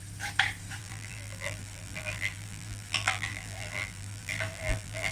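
Baked beans sliding out of a tin can into a saucepan, with scattered light metal clicks and scrapes at the tin and a single knock about four and a half seconds in.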